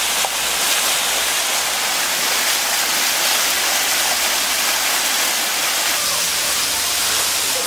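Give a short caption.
Floodwater rushing through a street in a steady, loud rush of churning water.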